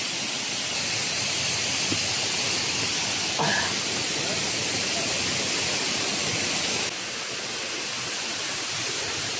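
Steady rushing of water, an even hiss. About three and a half seconds in there is a brief short rising call, and the level drops slightly about six and a half seconds in.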